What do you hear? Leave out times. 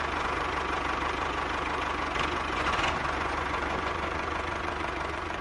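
Tractor engine running steadily with a fast, even low chug.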